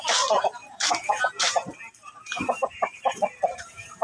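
Chickens clucking: short repeated clucks in several quick runs, with a few brief scuffing noises among them.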